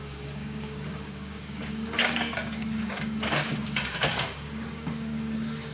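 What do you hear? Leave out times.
Caterpillar hydraulic excavator's diesel engine running steadily.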